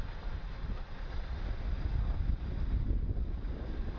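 Engine of an off-road 4x4 running as the vehicle works in a flooded mud hole, trying to back out, heard as a heavy, uneven low rumble.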